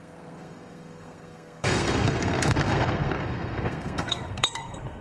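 A small WWII-era howitzer fires one shot about two seconds in: a sudden loud boom whose rumble dies away slowly over the next few seconds. A few sharp metallic clinks follow near the end.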